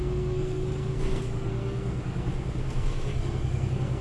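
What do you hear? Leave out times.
Interior sound of a Solaris Urbino 8,9 LE city bus under way: its Cummins ISB6.7 six-cylinder turbodiesel hums low and steady while a whine rises and falls several times as the bus speeds up and slows through its Voith D854.6 automatic gearbox. A few short rattles from the body and fittings come and go.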